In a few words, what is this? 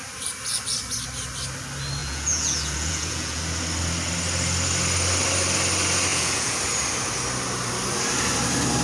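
vehicle engine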